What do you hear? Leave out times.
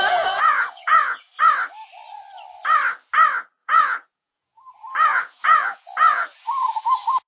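Crows cawing.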